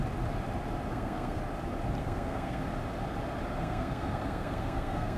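Steady road and engine noise of a car driving at speed, heard from inside the car.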